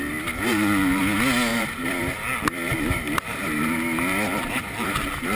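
Enduro motorcycle engine heard on board, revving up and dropping back several times as the rider accelerates and shifts along a dirt track. Two sharp knocks come near the middle.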